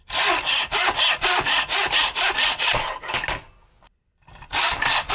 Sound effects > Other mechanisms, engines, machines
hand miter saw cutting trim
A thin kerf hand miter saw cutting wood trim. Minimal processing, hard limiter and normalization only. No NR, compression or EQ. #0:00 two takes cutting quarter round molding #0:10 one take cutting base board Recorded on Zoom F6 with AT2020 microphone.
hand-tools, Miter-saw, saw, woodshop, woodworking